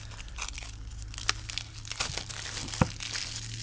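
Oracle cards and their paper or wrapping being handled: crinkling and rustling with small clicks and two sharp taps, one about one and a half seconds in and one about three seconds in, over a low steady hum.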